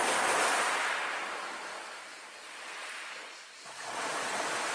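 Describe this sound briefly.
Small sea waves washing up onto a pebble beach and rolling back over the stones.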